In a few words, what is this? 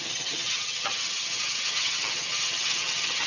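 frying meat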